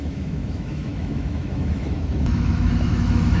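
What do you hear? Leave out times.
GE diesel-electric freight locomotives rumbling past, sounding multi-note air horns.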